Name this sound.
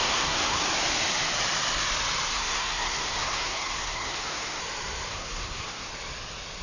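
waterfall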